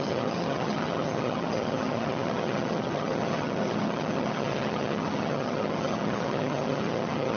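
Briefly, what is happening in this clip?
Steel knife blade being worked back and forth on a whetstone during sharpening, a soft repeated scraping, over a steady mechanical hum.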